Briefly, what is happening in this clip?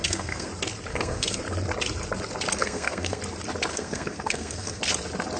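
Cardboard toy truck dragged over cobblestones, its cardboard wheels and box body knocking and rattling in quick, irregular clicks.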